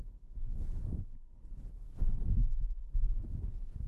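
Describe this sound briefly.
Fingertips and a flat gua sha-style massage tool rubbing and scratching a furry microphone cover, giving an uneven, deep, muffled rumble with soft scratching clicks.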